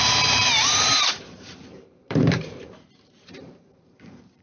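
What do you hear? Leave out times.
Cordless Milwaukee M12 Fuel power tool run in about five short goes, each spinning up and winding down, its bit working into light-blue foam.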